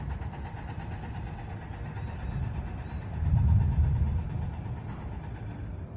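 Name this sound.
thunder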